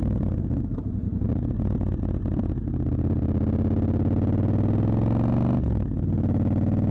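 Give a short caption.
Triumph Scrambler 1200 XC's 1200 cc parallel-twin engine pulling under way.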